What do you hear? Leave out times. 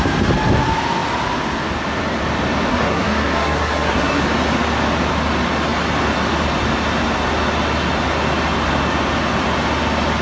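Station platform ambience beside a standing long-distance passenger train: a steady low hum under a broad, even noise.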